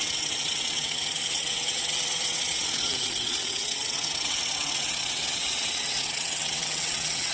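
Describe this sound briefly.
Harbor Freight corded angle grinder with a chainsaw-chain carving wheel running continuously and cutting into a wood log. The motor's whine dips in pitch again and again as the chain bites into the wood and recovers in between.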